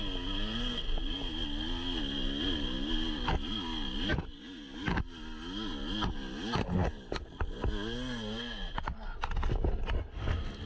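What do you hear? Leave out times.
Enduro dirt bike engine running on a rough off-road trail, its pitch rising and falling as the throttle is worked, with the bike clattering over the ground.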